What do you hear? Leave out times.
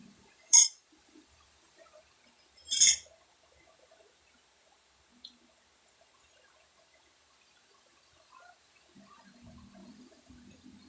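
Metal spoon clinking against a plate or glass: two sharp clinks early on.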